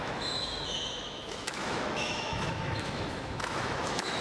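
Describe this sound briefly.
A squash rally: a string of sharp knocks as the ball is struck by the rackets and hits the walls, with short high squeaks of court shoes on the wooden floor.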